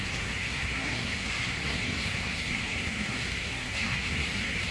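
Steady ambience of birds in a crowded tree roost with painted storks: a dense wash of high bird chatter with a few short, high, falling chirps standing out, over a low rumble.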